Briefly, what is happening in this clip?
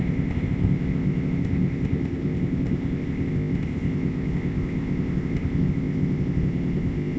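Jet engines of an airliner heard from inside the cabin while on the ground: a steady, loud rumble with a constant high whine.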